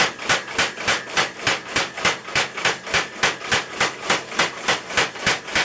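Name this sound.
power hammer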